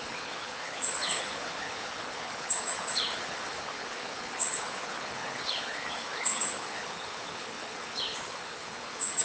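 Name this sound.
insect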